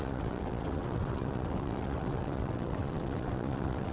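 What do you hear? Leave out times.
Loud, steady wind buffeting the microphone over the running noise of a vehicle driving through a severe thunderstorm.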